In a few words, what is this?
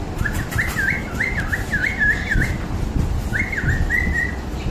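bird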